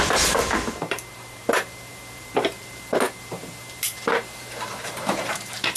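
Metal hand tools (sockets, extensions, wrenches) clinking and knocking as they are picked up off a wooden workbench, in about eight or nine separate sharp clicks spread out over several seconds.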